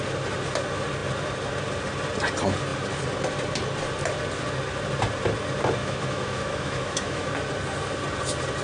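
Induction hob humming steadily under a cast-iron skillet of simmering sauce, with scattered light clicks and pops.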